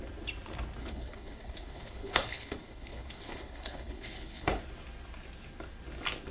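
A cooking spoon stirring peanuts in their shells in a pot of brine: soft sloshing and small clicks of shells against one another. There are two sharper knocks, about two and four and a half seconds in.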